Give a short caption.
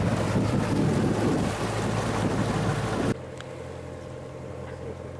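Sailboat under way: water rushing and splashing along the hull and wake, with wind on the microphone and a steady low drone beneath.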